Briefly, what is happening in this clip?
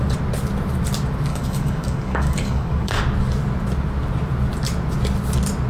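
Trading cards being handled and sorted: soft rustling and light ticks.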